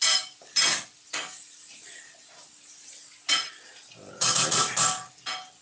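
Wooden spoon knocking and scraping against the sides of a large mixing bowl while folding egg white into waffle batter: a few separate knocks, then a quick run of four or so about four seconds in.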